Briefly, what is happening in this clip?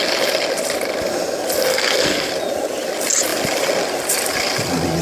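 Steady hum of idling vehicle engines, with a few brief sharp sounds and faint high chirps over it.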